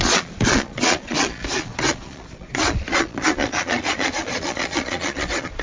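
Farrier's hoof rasp filing a horse's hoof in quick back-and-forth strokes, about four to five a second, with a brief pause about two and a half seconds in.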